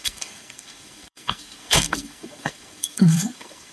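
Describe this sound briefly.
Knife striking a plastic cutting board in a few separate knocks while garlic cloves are cut and crushed.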